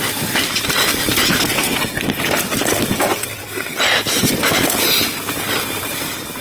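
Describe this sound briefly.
Mountain bike riding a dirt trail: steady tyre and rolling noise that swells and eases with the terrain, with frequent knocks and rattles from the bike over bumps.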